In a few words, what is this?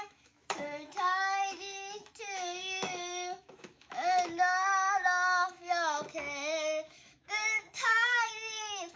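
child singing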